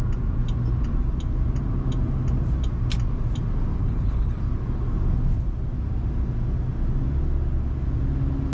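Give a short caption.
In-cabin sound of a 2022 Proton Iriz 1.6-litre petrol hatchback with a CVT driving at road speed: a steady low rumble of engine and road noise.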